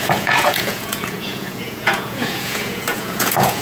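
Light knocks and taps of a woven bamboo sticky-rice steaming basket against a wooden tray as the steamed sticky rice is turned out: a few quick taps in the first second, then one sharper knock near the end.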